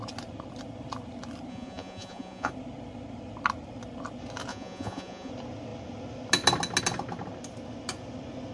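Light taps and clinks of a measuring cup and a metal spoon against a cooking pot as corn syrup is poured over sugar. A quick cluster of sharper clinks comes about two-thirds of the way through, over a steady low hum.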